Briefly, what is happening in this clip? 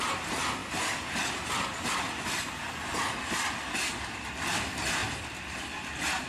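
Freight train of flat wagons rolling past, the wheels clattering over the rail joints in a steady rhythm.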